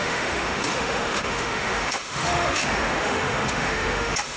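Steady background noise of a busy railway station platform, broken by a few sharp clicks and knocks.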